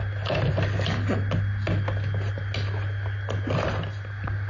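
Light clicks and taps of a hard plastic toy playset being handled and opened, a few scattered knocks over a steady low hum.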